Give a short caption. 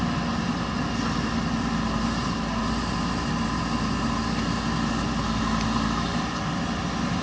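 JCB backhoe loader's diesel engine running steadily under load while its backhoe arm digs into wet earth, with a few faint knocks.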